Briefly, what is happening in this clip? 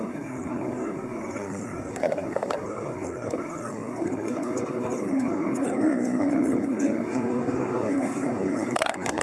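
Car engine and tyre noise heard from inside a moving car, the engine note rising several times as it pulls away and picks up speed, with a few brief knocks.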